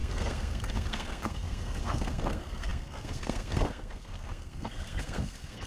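Mountain bike riding fast down a dirt singletrack: wind buffets the microphone in a heavy, steady rumble, while the tyres roll over dirt and stones and the bike knocks and rattles over the bumps.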